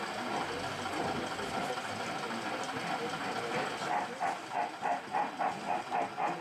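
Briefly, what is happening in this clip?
Gauge 1 model steam locomotive pulling away.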